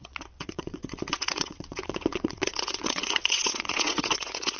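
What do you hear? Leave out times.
Fingers crinkling and scratching a crackly plastic Choco Pie snack wrapper, a dense run of fine crackles.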